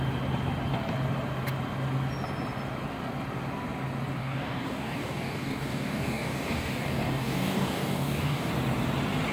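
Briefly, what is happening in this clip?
Metro Blue Line light-rail train running away down the track, a low steady hum under rolling noise that fades.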